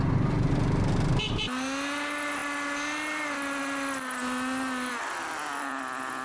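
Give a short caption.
Ride inside a small motorized tricycle taxi.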